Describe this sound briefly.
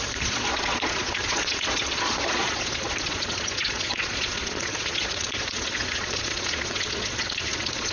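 Panko-coated corn dogs deep-frying in hot vegetable oil in a cast iron skillet: a steady sizzle with scattered crackles and pops.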